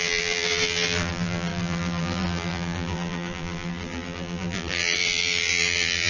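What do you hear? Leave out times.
Pressure washer spraying snow foam through a foam cannon.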